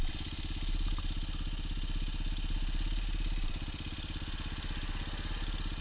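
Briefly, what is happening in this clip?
Dirt bike engine running hard at high revs.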